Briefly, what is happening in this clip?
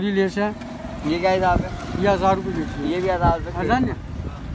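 Mostly speech: people talking, over a steady low background rumble.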